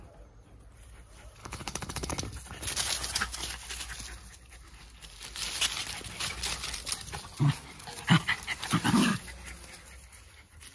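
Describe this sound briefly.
Two Jack Russell Terriers play-wrestling: bouts of scuffling noise.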